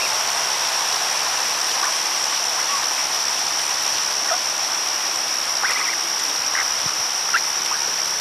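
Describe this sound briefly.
A steady high-pitched insect chorus, with short scattered calls from a flock of feeding mallards over it.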